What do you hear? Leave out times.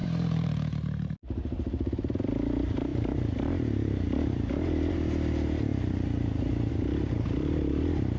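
ATV engine revving, its pitch swooping up and down as a quad slides across loose gravel.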